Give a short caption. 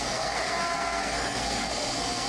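Fadal VMC 3016 CNC machining center running under power: a steady mechanical hum with a couple of steady whining tones.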